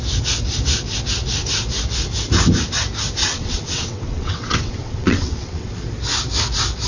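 Leather shoe being buffed during a shoe shine: quick, faint rubbing strokes at about five a second, in runs at the start and again near the end, with a couple of dull knocks in the pause between.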